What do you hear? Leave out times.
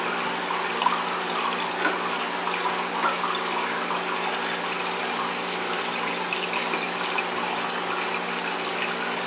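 Aquarium filter water trickling and splashing steadily into the tank, over a steady low hum from the tank's pump.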